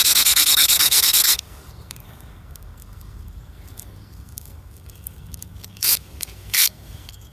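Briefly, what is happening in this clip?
A firesteel scraping along a pale wooden stick: a few short separate strokes.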